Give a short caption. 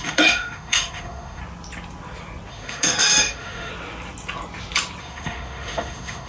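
Eating by hand from a stainless steel plate: fingers working rice against the metal and chewing, with scattered short clicks and knocks of tableware, a few of them sharper and louder.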